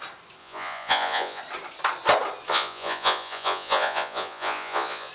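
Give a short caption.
A metal screwdriver prying and scraping at the plastic clips and housing of a car headlight. It makes a run of irregular sharp clicks and scrapes.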